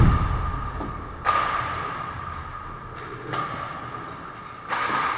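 Ice hockey play in an indoor rink, sticks, pucks and skates on the ice: a loud thud at the start that booms and dies away, then three sharper hits about 1.3, 3.3 and 5 seconds in, over a steady high-pitched hum.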